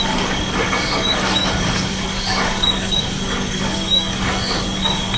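Insect chirping, a short high chirp repeating about once or twice a second, over a steady low hum, with faint soft sounds of toppings being placed by hand.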